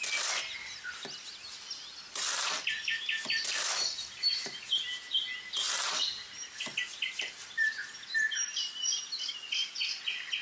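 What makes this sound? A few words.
bird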